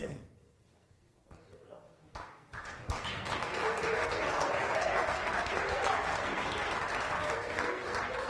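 Audience applauding, starting suddenly about three seconds in and then keeping up steadily.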